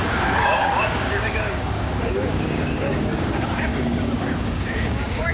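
A pack of Ford Crown Victoria race cars with their V8 engines running hard together as they take a turn, a steady loud engine drone.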